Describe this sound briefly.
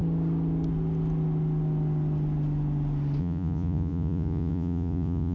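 Turbocharged 2JZ straight-six of a 1995 Toyota Soarer driving under load.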